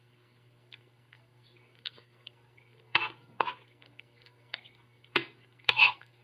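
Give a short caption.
Metal spoon clinking and scraping against a plate while eating, in short scattered strokes, over a steady low hum.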